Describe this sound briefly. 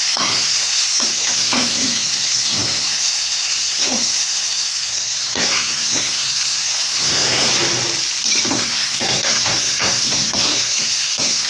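Chopped cauliflower dropped into hot oil and a garlic-and-ginger tadka in a metal karahi. It sizzles steadily while a spatula stirs it, with frequent scraping clicks against the pan.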